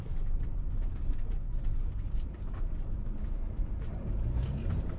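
Hymer MLT 580 4x4 campervan driving slowly along a sandy track, heard from inside the cab: a steady low engine and road rumble.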